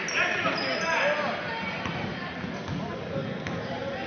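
Basketball game sounds in a gymnasium: the ball bouncing on the court and short high sneaker squeaks in the first second or so, under the chatter of spectators' voices.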